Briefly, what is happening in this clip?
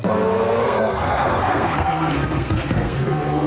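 Rally car engines run loud and hard as the cars pass. The engine note climbs and drops over and over as each car accelerates up through the gears.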